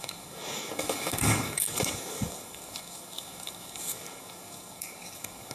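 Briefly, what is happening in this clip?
Small metal clicks and scrapes of a snap ring being worked into a Honda brake caliper's piston bore with snap ring pliers and a pick.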